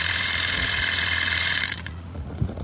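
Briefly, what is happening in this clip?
Small model hot-air (Stirling) engine running, a steady high-pitched mechanical whirr over a low hum.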